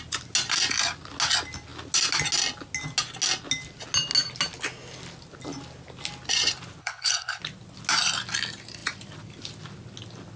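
Metal fork clinking and scraping against a ceramic bowl as lettuce salad is picked up, a string of irregular short clicks and scrapes.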